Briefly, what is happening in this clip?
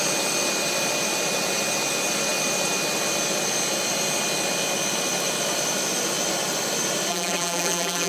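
Air bubble film machine running, a steady loud mechanical drone with a thin, constant high whine above it as the rollers carry the bubble wrap film through.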